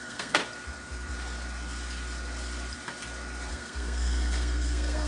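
Steady low mains hum through the speaker from a repaired IRS2092 class-D amplifier module, dipping briefly twice around the middle and getting louder about four seconds in, with a couple of light clicks near the start. The hum shows the amplifier is passing signal again after its open 100-ohm resistor was replaced.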